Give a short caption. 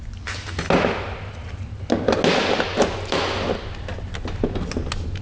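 Scattered clicks and knocks of hand tools being picked up and handled on a workbench, including a plastic bit case and a cordless impact driver.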